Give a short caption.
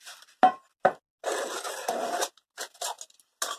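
Fresh banana leaves rustling and tearing as they are pressed and torn around the rim of a steel plate on a wooden board, in short separate bursts.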